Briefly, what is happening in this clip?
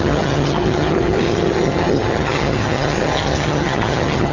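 Fishing boat's engine and net-hauling gear running with a steady low hum, over a dense crackle of creaks and knocks as the net comes in, with wind on the microphone.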